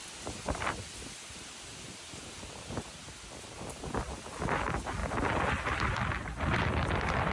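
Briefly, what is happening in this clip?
Wind buffeting a phone's microphone.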